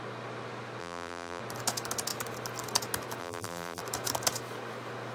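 Typing on a computer keyboard: a quick run of key clicks starting about one and a half seconds in and lasting about three seconds, over a low steady hum.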